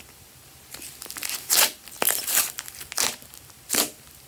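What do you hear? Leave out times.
Thick glossy slime mixed with clay being squeezed, poked and pulled apart by hand, giving sharp sticky pops one after another in irregular runs, with a few short pauses.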